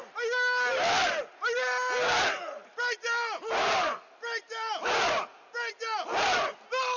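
A team huddle of men shouting a chant together, a run of loud rhythmic shouts about one a second.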